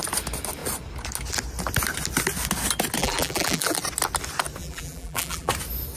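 Scrapes, rustles and light clicks from handling a fabric-backed foldable solar panel blanket as it is shifted over stone paving, busiest through the middle, with the loudest knock about three and a half seconds in.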